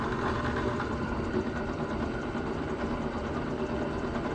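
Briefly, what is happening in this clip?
Electric drill running steadily as its bit bores another hole through a wooden blank.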